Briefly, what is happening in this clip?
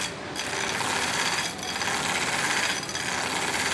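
Belt grinder running, with a steel knife blade pressed against the abrasive belt in repeated passes, grinding a distal taper into the blade.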